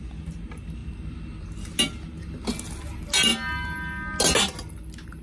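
Metal cutlery clinking against a china plate: a light tap about two seconds in, then two louder clinks about a second apart. The first of them leaves the plate ringing briefly.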